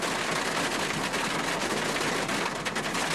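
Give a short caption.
Hail and heavy rain pelting a truck's roof and glass, heard from inside the cab: a dense, steady clatter of many small hits.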